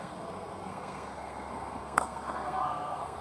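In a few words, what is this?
cricket bat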